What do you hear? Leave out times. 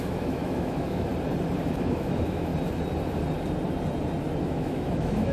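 Alexander Dennis Enviro200 MMC single-deck bus heard from inside the cabin while driving: steady engine and road rumble.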